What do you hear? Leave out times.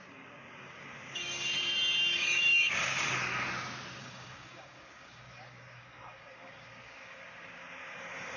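Cars and SUVs driving past on a highway.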